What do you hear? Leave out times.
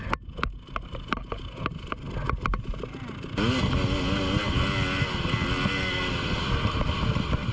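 Off-road dirt bike engine revving up and down over rough sandy trail, with wind and rattle on the camera.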